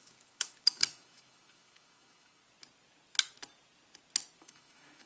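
Lock pick clicking and tapping against the pins inside a five-pin cylinder lock during single-pin picking. Scattered sharp clicks, a few close together in the first second and more around three and a half and four and a half seconds in.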